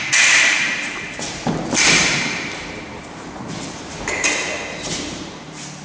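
Foil blades beating against each other in sharp, loud clashes, four main ones a second or two apart, each ringing out and echoing through the hall, with footwork thudding on the wooden floor.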